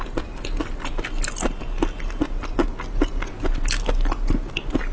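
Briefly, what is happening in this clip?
Close-miked eating: crisp crunching and chewing with many quick, irregular crackles and clicks.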